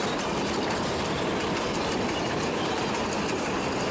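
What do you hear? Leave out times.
Narrow-gauge wooden passenger carriages rolling past at close range, their wheels rumbling and clattering along the rails.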